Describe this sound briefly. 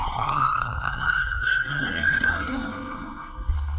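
Two fire truck sirens wailing in slow rising and falling sweeps that overlap and cross each other.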